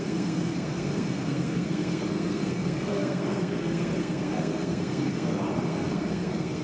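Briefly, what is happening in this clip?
R142 subway train approaching through the tunnel: a steady, loud rumble of wheels on rail.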